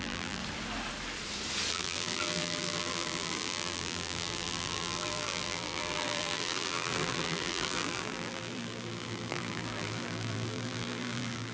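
Hiss of traffic on a wet, slushy street, swelling twice as vehicles pass and then easing off.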